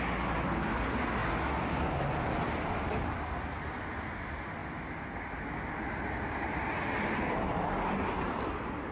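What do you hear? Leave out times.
Road traffic passing.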